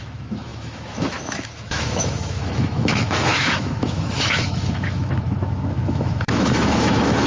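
School bus running, heard from inside: steady engine and road rumble with short bursts of hiss. About six and a half seconds in, the noise suddenly gets louder.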